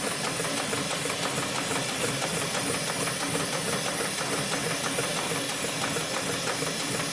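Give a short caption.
Hightex automatic spiral sewing machine running steadily, its needle stitching spiral rows through a thick stack of cotton buffing-wheel cloth with a rapid, even stitching rhythm.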